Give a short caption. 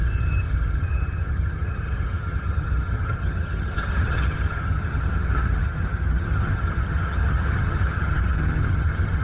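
Steady wind rumble on a helmet-mounted camera over the drone of a Yamaha Mio Classico scooter riding through traffic, with a couple of brief bumps along the way.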